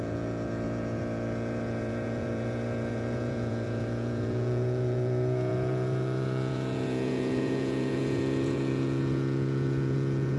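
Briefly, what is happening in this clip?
Outboard motor of a small river longboat running under way at a steady cruising speed.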